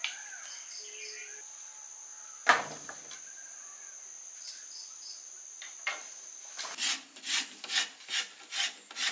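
Quick, evenly paced scraping strokes, about four a second, as a cinnamon stick is worked by hand; they start about six and a half seconds in. Before that, birds call over a steady high insect drone, with one sharp wooden knock about two and a half seconds in.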